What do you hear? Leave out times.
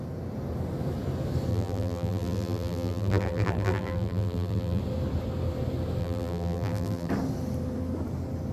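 Hyundai crawler excavator running steadily, its engine and hydraulics giving a constant hum with a held tone, while its rake or grab works the brush.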